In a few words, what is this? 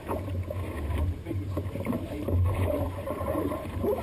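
kayak in water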